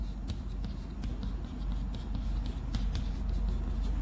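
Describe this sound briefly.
Chalk writing on a blackboard: a run of short, irregular scratches and taps as characters are written stroke by stroke.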